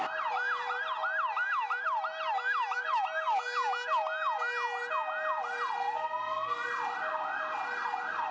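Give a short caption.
Several fire-brigade emergency vehicle sirens sounding together on a call-out.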